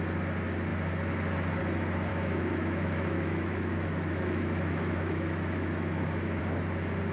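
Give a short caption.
Heavy diesel engine of a multi-deck Amazon riverboat running steadily under way at speed, a loud low hum with water rushing along the hull.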